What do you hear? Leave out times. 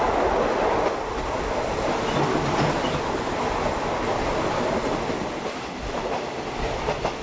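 Passenger train coaches running on the track: a steady rumbling ride noise with wheel clicks over the rail joints at uneven intervals.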